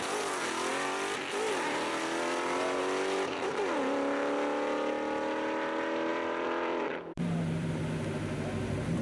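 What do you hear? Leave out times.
Modified Ford Mustang drag cars revving hard on the strip. First one car's engine climbs in pitch again and again. After an abrupt change, another engine's revs rise and fall unevenly.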